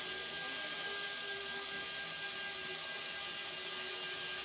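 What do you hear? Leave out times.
CNC router's high-speed spindle running steadily with a high hiss and whine while a fine engraving bit carves a relief pattern into a wood panel. A lower tone wavers up and down as the cutter moves through the pattern.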